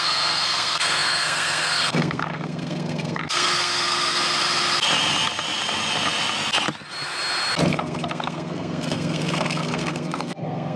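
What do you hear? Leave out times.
DeWalt cordless drill running a 1-inch spade bit, a wood bit, down through the aluminum floor of a truck sleeper.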